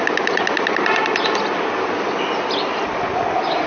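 White stork clattering its bill: a rapid, even run of dry clacks, about nine a second, that fades out about one and a half seconds in. Faint bird chirps follow.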